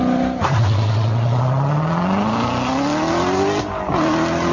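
Chevrolet Corvette C7 V8 launching hard from a standstill. The revs are held high, then the note drops about half a second in as the car takes off. It climbs steadily through the gear, dips at a quick upshift near the end, and climbs again.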